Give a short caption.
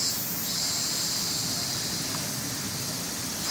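Chorus of insects.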